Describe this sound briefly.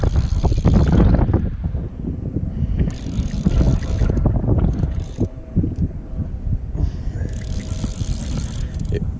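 Wind buffeting an open-air camera microphone: a loud low rumble with a few short bursts of higher hiss.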